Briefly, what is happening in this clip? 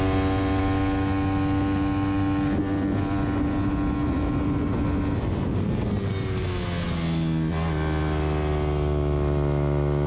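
Suzuki GSX-R150's single-cylinder engine running continuously, its speed sagging slowly and climbing back several times.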